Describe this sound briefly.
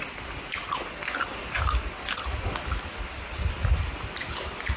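Close-up eating sounds: chewing and crunching small crispy crumbs, with many short irregular crackles and clicks.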